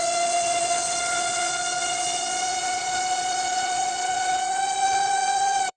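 T-Motor F60 2450kv brushless motor spinning a 6x4.5 propeller at high throttle on a thrust stand: a loud, steady whine that rises slowly in pitch as the throttle is turned up towards about 30 amps, then cuts to silence near the end.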